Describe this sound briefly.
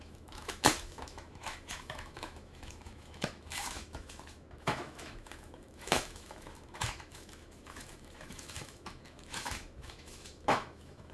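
Clear plastic wrap and foil trading-card packs crinkling and tearing as they are unwrapped and handled, in short irregular rustles with a few sharper crackles.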